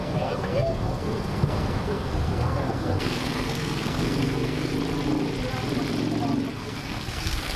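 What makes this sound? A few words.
frying oil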